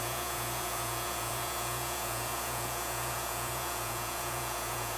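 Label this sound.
vacuum pump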